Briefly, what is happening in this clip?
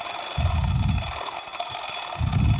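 Manual chain hoist being pulled hand over hand, its load chain rattling and clicking steadily as it lifts a heavy cast-iron machine table, with several dull low thumps along the way.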